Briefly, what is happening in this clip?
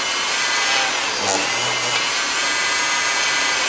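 Handheld rotary tool running at reduced speed with a small bit, drilling a series of small round window holes through a photo-etched metal template into a plastic model hull. Its steady whine sags in pitch and recovers several times as the bit bites into the plastic, with small clicks and knocks between holes.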